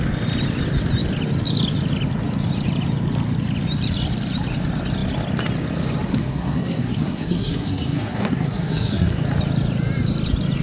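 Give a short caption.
Lesser whistling ducks giving scattered short, thin whistled calls, over a steady low rumble.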